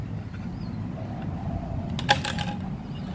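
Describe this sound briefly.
Birds calling softly, short repeated calls over a low steady background hum.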